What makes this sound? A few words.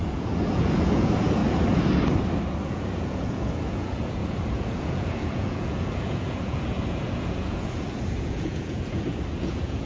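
surf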